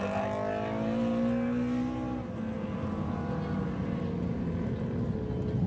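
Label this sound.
race car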